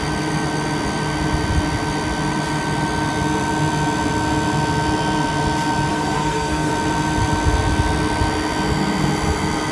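Homemade RC-car smoke machine running: a steady electric hum with a thin high whine.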